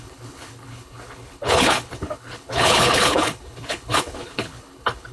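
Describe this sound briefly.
Sewing machine stitching in stop-start runs.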